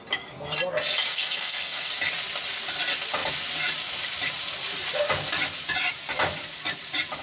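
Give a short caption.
Shredded cabbage stir-frying in a hot pan.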